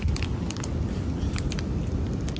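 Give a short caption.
Foil-lined plastic wrapper of a chocolate-coated ice cream bar being torn open and peeled back.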